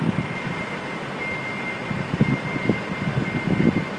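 Steady drone of construction noise from an office building across the street, with a faint thin high tone that comes and goes, and irregular low buffeting of wind on the microphone.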